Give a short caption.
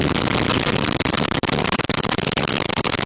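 Vega-C rocket lifting off, its P120C solid-fuel first-stage motor firing.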